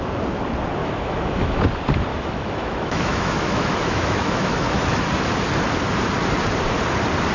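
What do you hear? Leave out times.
Whitewater rapid rushing and churning, a steady dense noise of fast river water.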